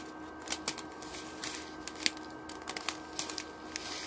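Small plastic bags of diamond-painting drills being handled: scattered light clicks and rustles, with a faint steady hum underneath.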